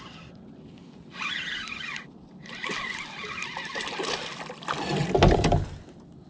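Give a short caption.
Water sloshing and trickling around a plastic kayak.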